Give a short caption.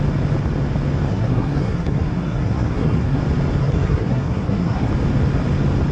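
Kawasaki KLR650 single-cylinder four-stroke engine droning steadily at cruising speed, heard from the bike itself with wind rushing over the microphone.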